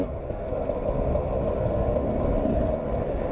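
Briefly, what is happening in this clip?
Sherco 300 SE-R two-stroke enduro motorcycle engine heard from the bike itself as it is ridden, revving up and down repeatedly with the pitch climbing on each burst of throttle. A few sharp ticks stand out.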